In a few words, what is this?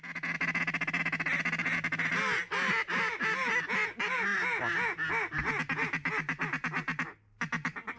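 duck call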